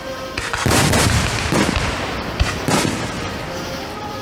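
Aerial fireworks going off: a rapid cluster of loud bangs about a second in, then single booms near the middle and again near the end.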